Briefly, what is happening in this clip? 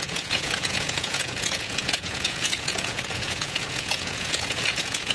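Hail hitting the car's roof and windshield, a dense, steady rattle of hard ticks, heard from inside the moving car over low road noise.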